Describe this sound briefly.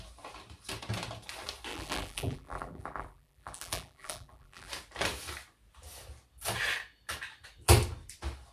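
Kraft wrapping paper rustling and crinkling in irregular bursts as it is folded and creased around a box.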